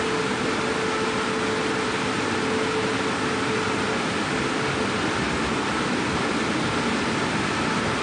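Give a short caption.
Christ Genius automatic car wash gantry running over a car: a loud, steady rushing noise with a constant hum that fades out and back in a few times.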